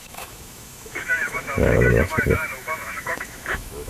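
A faint, tinny voice, narrowed as if heard through a radio or phone speaker, lasting about two seconds from about a second in, with a brief low murmur in the middle.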